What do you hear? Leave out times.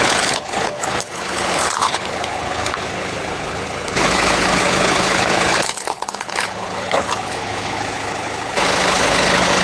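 A car engine idling while its tyre rolls over plastic toys, cracking and crunching them in several short clusters of snaps.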